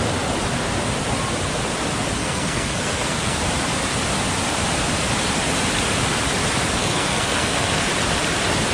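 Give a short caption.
Steady rush of a small creek tumbling over rocks and low cascades.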